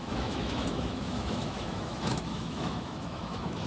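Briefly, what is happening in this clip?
Hurricane-force wind blowing hard and buffeting the microphone.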